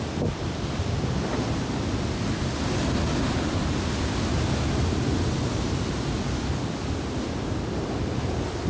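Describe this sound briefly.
Ocean surf breaking on a rocky granite shore.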